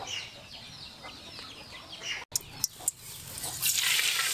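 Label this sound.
cleaver chopping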